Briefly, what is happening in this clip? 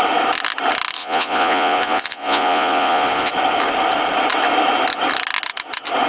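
Hardened potting epoxy being pared off an outboard alternator stator with a chisel: repeated short scrapes and sharp clicks, with small chips dropping on the bench. A steady hum runs underneath.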